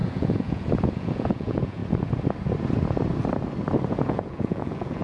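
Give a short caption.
Wind buffeting the microphone from a moving golf cart, with the cart's running rumble underneath; a steady, gusty roar.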